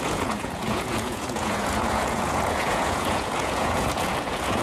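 A plastic mailing bag being crumpled and rustled close to the microphone: a dense, crackling rustle.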